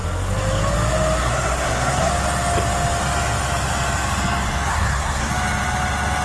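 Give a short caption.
Kubota tractor's diesel engine running steadily while pulling a disc implement through dry soil.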